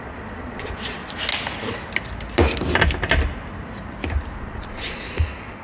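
Scattered clicks and knocks of a dashboard panel and its wiring loom being handled and set down on a workbench, busiest between about a half and three seconds in, with a short rustle near the end.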